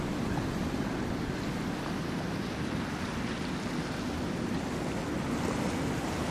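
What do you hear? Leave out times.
Outboard-powered boats running through choppy inlet water.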